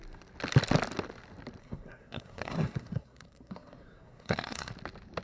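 Fiberglass batt insulation crackling and rustling as it is handled and pulled, in three short bursts about two seconds apart.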